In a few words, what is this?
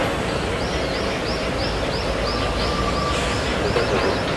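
bird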